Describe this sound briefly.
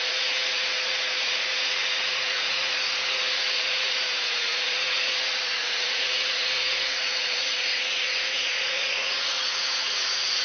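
Electric angle grinder running against the steel tube legs of a propane-tank fire pit, a steady high whine over a grinding hiss.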